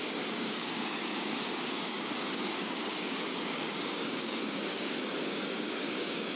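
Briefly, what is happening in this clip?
Dainthlen Falls, a tall waterfall in heavy flow, pouring over a rock cliff: a steady, unbroken rush of falling water.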